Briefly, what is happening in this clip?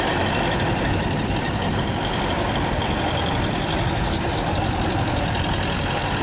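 Diesel engine of a TAFE 5900 DI tractor running steadily under load while its rear rotavator churns through flooded paddy mud.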